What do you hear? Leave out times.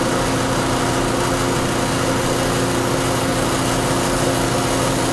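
Router with an upcut spiral bit running steadily at speed while flush-trimming plywood, a steady whine over a broad hiss.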